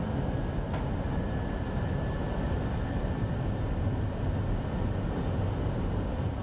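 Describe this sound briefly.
Steady rushing cockpit noise of an Airbus A320 on approach: airflow over the flight deck and the engines.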